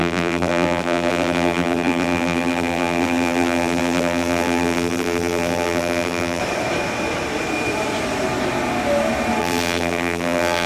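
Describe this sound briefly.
JR West 201 series armature-chopper electric train arriving at a platform and braking. Its motor and chopper whine falls in pitch as it slows, and there is some wheel squeal.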